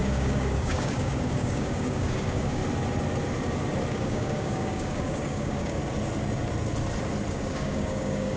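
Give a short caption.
Inside a Scania OmniCity city bus under way: the Scania DC9 Euro 2 diesel engine and ZF 4HP 502 automatic gearbox running, with a steady low hum and whining tones. The whine falls slowly as the bus slows down.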